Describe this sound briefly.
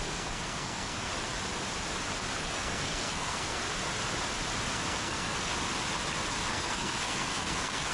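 Steady, even rush of water from a tall, narrow waterfall plunging down a rock face, a continuous hiss with no break or change.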